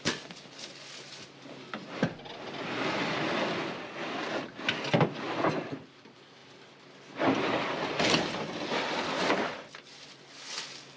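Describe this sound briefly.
Turbo 350 automatic transmission being handled and dragged across a ribbed pickup bed liner: a few sharp clunks and knocks.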